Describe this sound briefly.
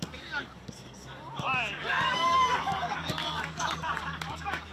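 Footballs being kicked in a quick passing drill: a run of sharp thuds at irregular intervals, with players shouting over them.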